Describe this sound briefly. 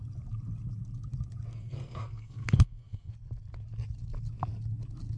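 Muffled underwater sound of a dog paddling: a steady low rumble of moving water, broken by sharp knocks and brief splashy swishes now and then as it strokes.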